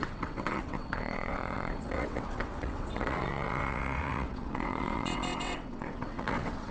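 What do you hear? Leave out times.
Yamaha RX100's two-stroke single-cylinder engine running on the road, revving up and easing off several times in traffic with a crackly, popping exhaust note.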